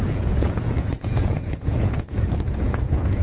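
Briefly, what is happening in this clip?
Fireworks display: aerial shells bursting in a dense, continuous run of booms and crackles. A crowd's voices sound under it.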